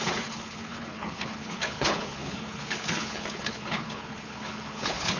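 A machine running with a steady hum, with many irregular knocks and clatters on top of it.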